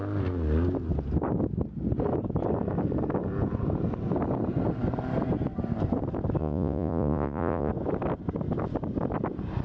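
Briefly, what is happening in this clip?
Off-road 4x4's engine running as it drives through a mud pit, with spectators' voices and wind on the microphone mixed in.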